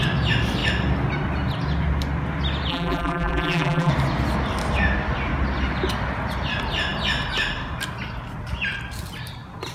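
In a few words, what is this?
birds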